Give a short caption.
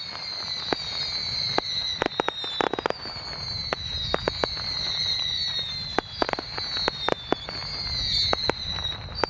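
A 288-shot Roman candle firework battery firing.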